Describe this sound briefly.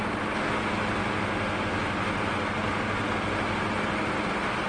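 Twin-engine Diamond DA42's engines and propellers droning steadily in cruise, heard inside the cabin: a constant loud hum with a steady low tone and no change in pitch.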